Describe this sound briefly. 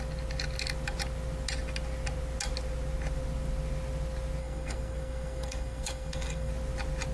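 Irregular small clicks and ticks of metal hardware as a bolt, washer and nut are fitted by hand into the mounting bracket of an aluminium LED light housing.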